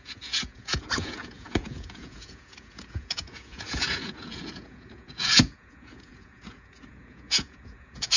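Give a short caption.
3D-printed plastic fidget in use: a twisted red piece rubbing and scraping as it is slid through a blue pentagonal pyramid shell, in irregular bursts. There are a few sharp plastic clicks and knocks between the bursts.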